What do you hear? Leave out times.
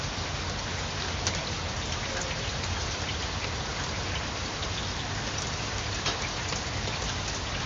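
Steady rain falling, with scattered individual drops standing out as distinct ticks.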